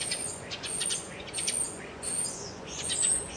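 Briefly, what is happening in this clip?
Songbird chirping.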